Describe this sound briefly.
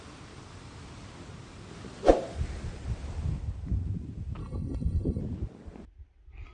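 Sharp knocks of stones and metal being handled at a stone fire pit by a metal kettle: three short clacks.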